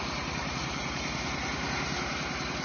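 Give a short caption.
Homemade bandsaw mill running steadily while cutting an old teak log.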